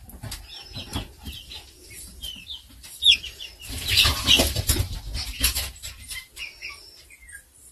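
Silkie chick peeping over and over in short chirps, several falling in pitch, while being washed. Water splashes and sloshes in a small plastic tub about three and a half to five and a half seconds in, the loudest part.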